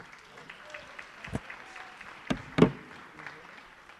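Audience applause, thinning out toward the end, with a few louder knocks in the second half.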